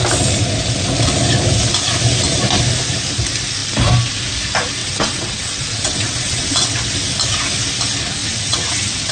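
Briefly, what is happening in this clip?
Boiled cauliflower sizzling in hot mustard oil with fried spice masala in a pan, stirred throughout, the utensil clicking and knocking against the pan at irregular moments.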